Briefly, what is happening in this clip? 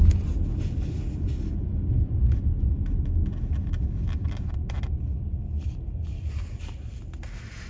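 Car driving.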